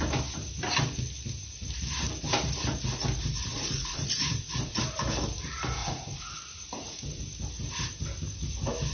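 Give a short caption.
Spatula stirring and scraping fine vermicelli as it dry-roasts in a little ghee in a nonstick frying pan: light scrapes and taps over a low steady hum.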